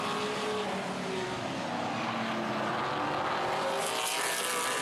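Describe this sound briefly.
Several late model stock cars' V8 engines running hard at once during a race, their overlapping pitches rising and falling as the cars pass through the straights and turns.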